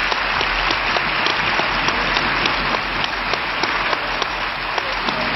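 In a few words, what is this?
audience applause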